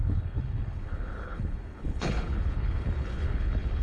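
Wind buffeting the microphone, a steady low rumble, with one sharp knock about two seconds in.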